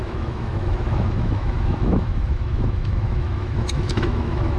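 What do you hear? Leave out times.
Steady rumble of wind and road noise on a bicycle-mounted camera riding along a city road.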